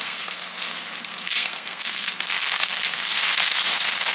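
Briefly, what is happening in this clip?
A plastic shipping mailer being opened and handled: irregular crinkling and rustling with sharp crackles.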